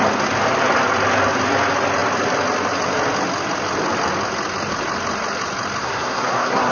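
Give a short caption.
Four-engine turboprop drone of C-130J Super Hercules aircraft in flight, a steady propeller hum with a low tone that shifts slightly in pitch.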